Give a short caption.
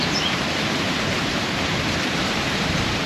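Steady outdoor background hiss.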